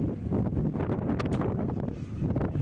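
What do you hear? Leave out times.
Wind buffeting the microphone.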